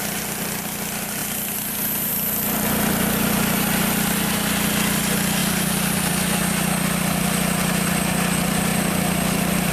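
Kohler Command Pro 15 single-cylinder engine on a Wood-Mizer LT15 bandsaw mill, running steadily at idle. It grows somewhat louder about two and a half seconds in.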